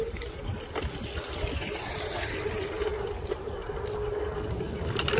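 Electric kick scooter riding over a rough dirt track: a steady motor whine over a low rumble from the tyres on the ground, with scattered small rattles and clicks.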